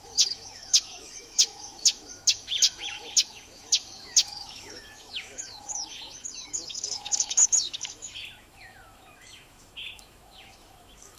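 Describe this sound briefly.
Northern red bishops calling.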